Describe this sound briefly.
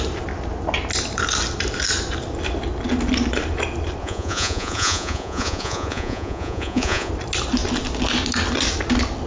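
Close-miked chewing and crunching of crispy fried chicken and french fries, a run of irregular bites, crunches and small mouth clicks.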